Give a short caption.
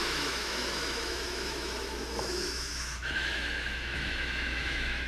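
A man breathing hard through pain under deep hand pressure on his chest: two short, sharp breaths.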